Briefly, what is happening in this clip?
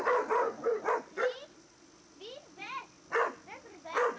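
German Shorthaired Pointer puppies barking and yapping in many short, high bursts, in clusters with brief pauses between.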